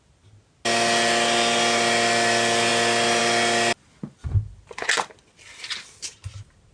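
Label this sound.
planer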